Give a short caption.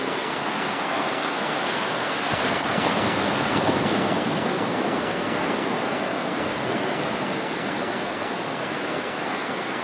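Surf on a sandy beach at the incoming tide.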